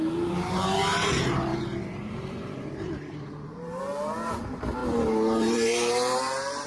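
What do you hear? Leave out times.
Lamborghini Aventador V12 supercars on aftermarket exhausts accelerating hard past one after another.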